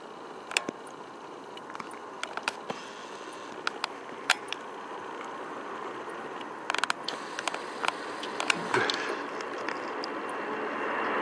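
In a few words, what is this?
jet airliner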